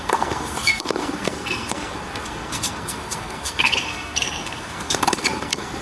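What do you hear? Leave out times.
Tennis balls struck by rackets and bouncing on a hard court during a doubles rally: repeated sharp, irregular hits, with voices between the shots.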